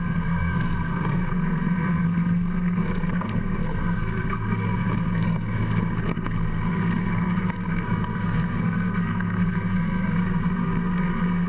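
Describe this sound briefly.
Motorcycle engine running steadily at cruising speed, heard from the rider's own bike, with road and wind noise.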